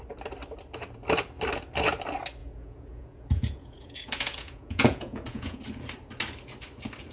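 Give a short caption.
Irregular clicks, taps and knocks of a Monster Blaster Black speaker's plastic end cap and housing as they are pried with a screwdriver and handled during disassembly, with a few louder knocks among them.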